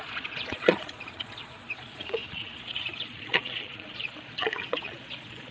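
Short bird chirps come and go over a steady outdoor background. A few sharp clicks and knocks come from the hands unhooking a small fish.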